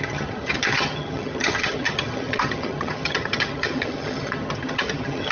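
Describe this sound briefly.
Irregular light clicks and rattles of battery leads and their connectors being handled and pushed onto the terminals of 12-volt AGM batteries in a metal UPS battery tray.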